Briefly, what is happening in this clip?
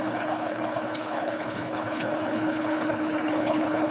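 Haake C1 heating circulator running on its B3 bath: the circulating pump motor gives a steady hum with a constant low tone, as the unit holds the water at temperature.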